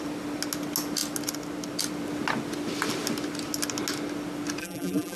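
Small, irregular clicks and taps of fingers pressing the tiny antenna wire connectors onto a laptop WiFi card, a dozen or so spaced unevenly. These connectors come off easily and are hard to get to stay down.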